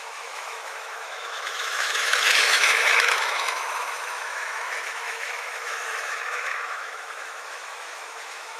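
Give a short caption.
Battery-powered Tomy Plarail toy train's small geared motor whirring as it runs along plastic track.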